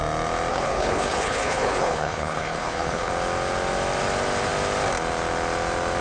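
Exhaust of a Range Rover Sport's 510 hp supercharged 5.0-litre V8 under hard acceleration, heard right at the tailpipes. The revs climb, fall sharply at an upshift about two seconds in, then climb again, with a second, smaller shift about five seconds in.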